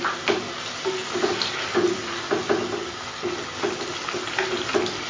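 Wooden spoon stirring and scraping saag gosht around a clay pot, about two strokes a second, over the sizzle of the curry frying in oil while the last of the saag's water cooks off.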